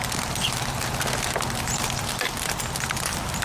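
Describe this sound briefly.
Two eggs being cracked for crepe batter.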